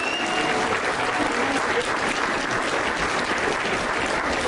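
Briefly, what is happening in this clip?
Audience and performers applauding steadily.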